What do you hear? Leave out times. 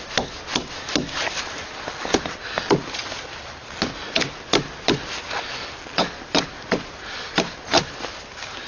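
Small hatchet chopping a point onto a thin wooden stake held against a log.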